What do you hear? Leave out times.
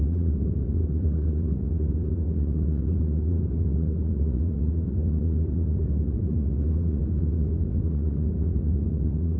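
Airbus A320-200 passenger cabin during the climb after takeoff: a steady, loud low rumble of the jet engines and airflow, unchanging throughout.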